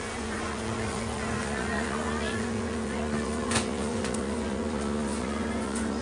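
Motorboat engine running at a steady speed: a low rumble with a steady hum that sets in just after the start.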